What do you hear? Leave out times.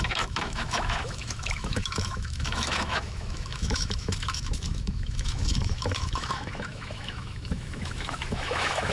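Irregular knocks and splashes of movement in shallow marsh water, with wind rumbling on the microphone.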